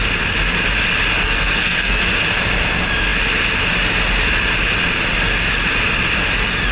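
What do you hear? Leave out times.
Honda trail bike's engine running under way on a dirt track, with wind rushing over the helmet-mounted microphone.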